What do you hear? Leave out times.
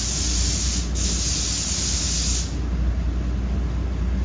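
Air-fed paint spray gun spraying a truck fender.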